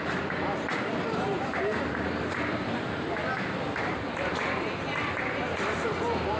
Sevilla, Provinz Sevilla, Spanien - Sevilla - Plaza de San Andres - street bars
At the Plaza de SAn Andres in the evening. The sound of people sitting outside at the street bars talking - a singer and a guitar player.
international city sounds - topographic field recordings and social ambiences